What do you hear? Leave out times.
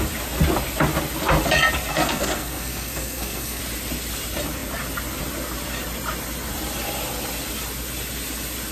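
Dishes being washed by hand at a kitchen sink.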